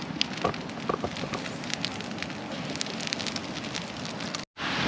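Wood campfire burning, with scattered sharp crackles and pops. Near the end it cuts off abruptly and gives way to a steady rushing noise.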